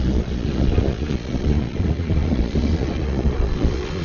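Wind buffeting the microphone: a steady, uneven low rumble.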